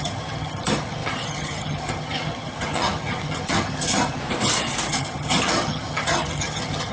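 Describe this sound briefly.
Irregular metallic clinks, taps and scrapes of a screwdriver and the sheet-metal broiler parts inside a gas oven's cavity as the broiler is unscrewed, coming in small clusters.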